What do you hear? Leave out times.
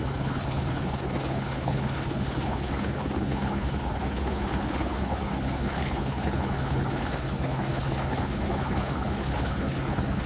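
Airbus H125 light helicopter running on the ground: a steady turbine and main-rotor sound that holds level without spooling up or down.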